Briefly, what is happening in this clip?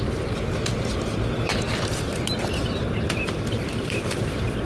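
Lima bean pods being picked by hand off tangled vines: scattered sharp snaps and clicks of stems breaking, with rustling of stems and leaves, over a steady low background hum.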